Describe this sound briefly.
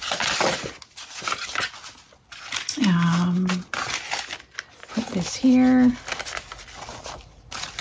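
Sheets of aged paper and newsprint rustling and crinkling as they are handled, shuffled and folded.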